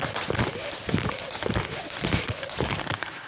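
Skipping rope with alternating feet: the rope and light footfalls tapping the floor in a quick, even run that dies away near the end.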